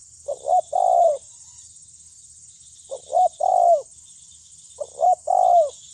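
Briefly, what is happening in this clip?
Spotted dove cooing.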